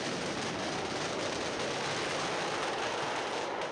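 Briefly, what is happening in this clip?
Long strings of firecrackers going off in one continuous, dense crackle of rapid bangs that does not let up.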